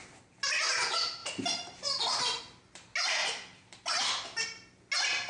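A dog barking repeatedly, about six barks roughly a second apart, each loud and sudden.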